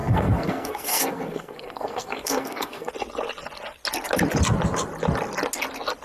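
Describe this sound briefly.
Close-miked eating sounds.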